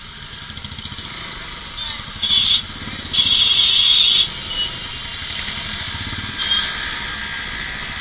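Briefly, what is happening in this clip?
Motorcycle riding through heavy, slow city traffic: its engine and road noise run steadily under the engines of surrounding scooters, cars and autorickshaws.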